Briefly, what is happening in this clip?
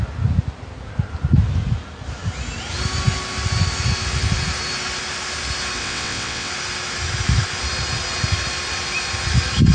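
Welded wire mesh knocking and rattling against a metal fence post as it is handled.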